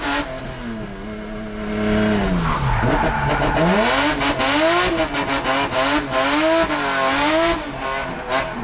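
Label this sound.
car engine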